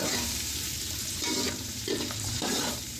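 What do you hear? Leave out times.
A metal spoon stirring and scraping a metal pot of onions, tomatoes and green chillies frying in oil, over a steady sizzle.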